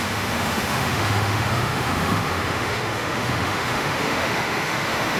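Steady street traffic noise: an even hiss with a low rumble underneath.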